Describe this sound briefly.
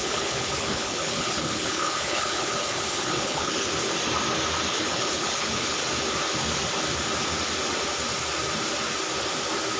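Electric drain-cleaning machine running steadily, its motor spinning a coiled steel cable that is fed into a clogged bathroom floor drain.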